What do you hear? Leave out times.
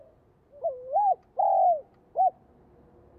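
Spotted dove cooing.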